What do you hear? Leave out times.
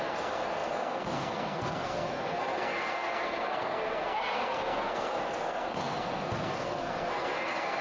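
Volleyball rally in a gymnasium: the ball being struck with sharp smacks.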